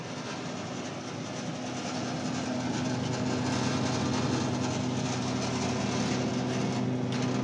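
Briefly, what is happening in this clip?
Paddy-grain cleaner with blower fan and sifting screens running empty, its half-horsepower Mitsubishi electric motor keeping up a steady hum with the rush of the fan.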